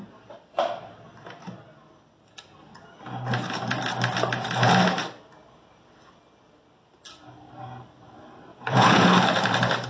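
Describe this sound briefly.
Domestic electric sewing machine stitching in six short runs.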